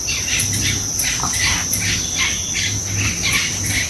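Steady high-pitched insect chorus, with short chirps repeating about twice a second.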